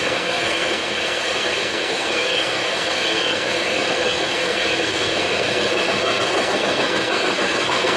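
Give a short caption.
Freight train of coal hopper cars rolling steadily past: the wheels rumble along the rails with a rhythmic clatter.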